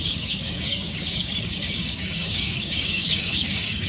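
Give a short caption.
Small birds chirping and twittering continuously in a high-pitched chorus, over a steady low rumble.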